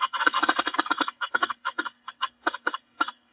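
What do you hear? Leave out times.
Spin-the-wheel app on a phone ticking through its speaker as the wheel spins down: rapid clicks that steadily slow and space out.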